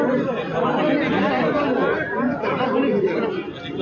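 Speech only: a man talking steadily into press microphones, with chatter from people around him.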